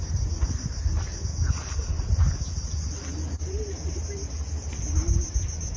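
Steady high-pitched chorus of insects shrilling in the trees, finely pulsing, over a low rumble.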